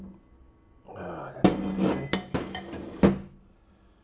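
Metal tools and steel pieces being handled on a workbench: clattering with three sharp metallic clinks, starting about a second in.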